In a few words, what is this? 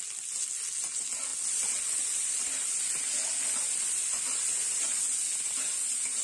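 frying food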